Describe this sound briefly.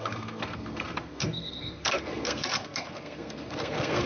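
Multi-needle embroidery machine stitching, running steadily.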